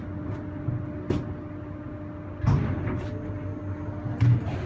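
Funicular car knocking and clunking as it pulls into its station, over a steady low hum; three clunks, the loudest near the end.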